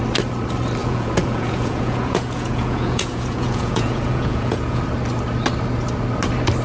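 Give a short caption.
A steady low machine hum runs throughout.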